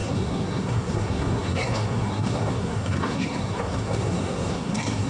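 Near-quiet outdoor ambience with faint, scattered taps from the tips of forearm crutches meeting the paved walkway, and a few small high chirps.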